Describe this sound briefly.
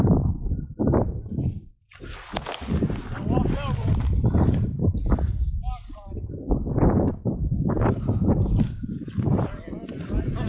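Footsteps and legs pushing through dry sagebrush: an irregular run of crunching and rustling noises.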